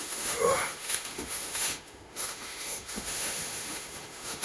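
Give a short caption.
Protective plastic bag crinkling and rustling around a heavy subwoofer as it is pushed and rolled over.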